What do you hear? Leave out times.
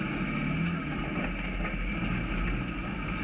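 Dune buggy engine running steadily under load while driving at speed over sand, its pitch rising and dipping slightly a few times as the throttle changes.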